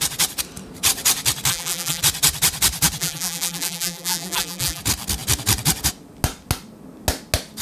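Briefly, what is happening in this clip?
Lemon zested on a hand-held metal grater.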